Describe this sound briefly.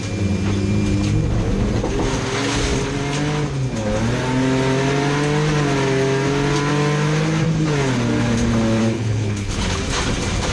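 Racing car engine under hard throttle, its pitch climbing and dropping back sharply several times.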